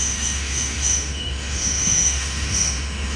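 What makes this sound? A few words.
hiss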